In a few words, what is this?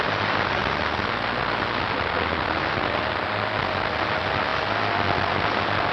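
hiss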